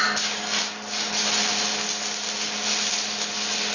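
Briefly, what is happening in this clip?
Stick-welding arc from a 3/32 low-hydrogen electrode on an Esab 215ic inverter welder.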